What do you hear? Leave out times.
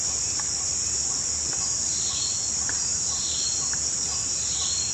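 Steady high-pitched insect chorus.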